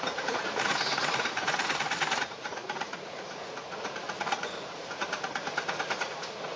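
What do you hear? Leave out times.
Inside a Volvo Olympian double-decker bus on the move: the engine runs under a loud, fast rattling of the body panels and windows.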